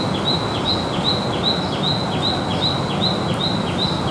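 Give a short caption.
Kingfisher calling.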